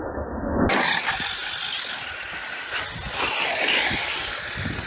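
Radio-controlled trucks running on a dirt track, motor and tyre noise that swells and fades as they pass. A sharp, loud crack about a second in is the loudest sound.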